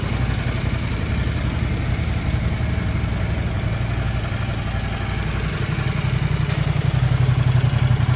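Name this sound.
motorcycle engine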